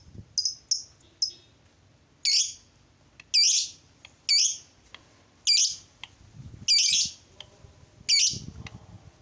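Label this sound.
lovebird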